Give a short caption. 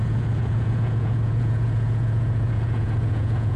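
CSX double-stack intermodal freight train passing.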